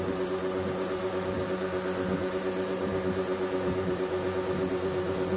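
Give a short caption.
Electric pressure washer running under load, its motor-driven pump giving a steady multi-tone hum, with the hiss of the high-pressure water jet spraying onto a window air conditioner's condenser coil.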